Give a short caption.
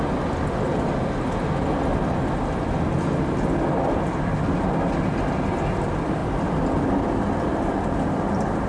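Continuous white-noise track.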